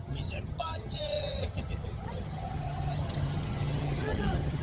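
A car engine rumbling low as a car in a slow procession comes up and passes close by, growing louder to its peak a little past the middle, with voices and calls over it.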